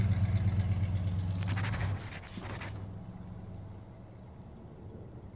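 Motor vehicle engine running loud for about two seconds, then dropping to a quieter steady hum that slowly fades. A short burst of rapid clicks comes around one and a half to two and a half seconds in.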